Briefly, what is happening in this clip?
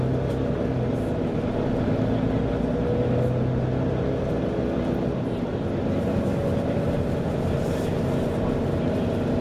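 Volvo B9TL double-decker bus heard from inside the passenger saloon.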